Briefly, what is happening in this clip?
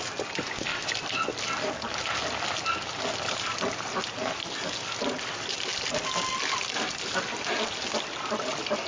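A garden hose sprays a steady jet of water onto a bear's paw and fur through the cage bars, a continuous hissing splatter.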